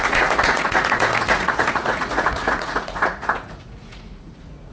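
Applause from a small group of people clapping, thinning out and dying away about three and a half seconds in.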